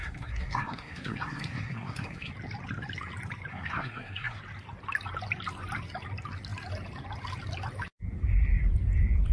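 Shallow muddy floodwater flowing fast over the ground, a steady trickling and babbling of small splashes. After a cut near the end, wind buffets the microphone with a low rumble, and a short call repeats about twice a second.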